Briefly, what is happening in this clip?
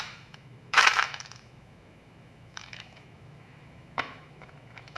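Clear plastic film wrapper on a candy tube crinkling as fingers work it loose and peel it off. Scattered clicks come first.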